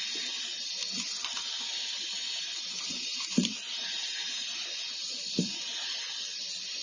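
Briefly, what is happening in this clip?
Plastic film crinkling as it is fitted around plastic bird-food jars, with scattered knocks of the jars being handled on a wooden table, over a steady hiss.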